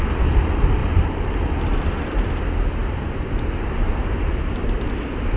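Wind buffeting a GoPro's microphone: a low rumbling hiss that rises and falls in small gusts, with a few faint ticks.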